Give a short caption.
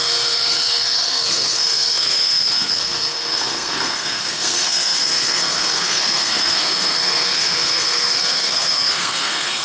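Electric 450-class RC helicopter (ALZRC 450) flying: a steady high-pitched whine from its motor and gears over the rush of the rotor blades.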